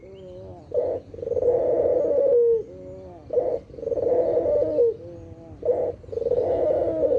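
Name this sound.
dove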